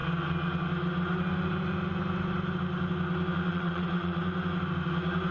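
Motors and propellers of a small remote-control aircraft, heard from its onboard camera: a loud, steady, even-pitched hum with no change in speed.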